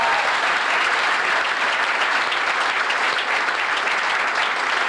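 Audience applauding, a dense steady clapping that holds at the same level throughout.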